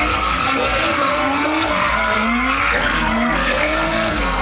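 Drift car engine revving, its pitch rising and falling again and again, over the noise of tyres skidding sideways.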